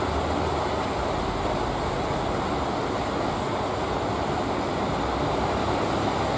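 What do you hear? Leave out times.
Ocean surf breaking steadily on the shore.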